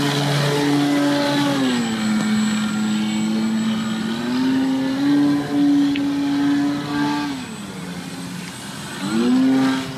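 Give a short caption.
Motor and propeller of a remote-control flying lawnmower model buzzing in flight, the pitch gliding up and down and holding at different levels as the throttle is worked through manoeuvres.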